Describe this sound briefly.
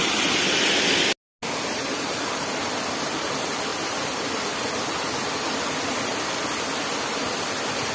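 Small creek waterfall: the steady rush of falling and flowing water.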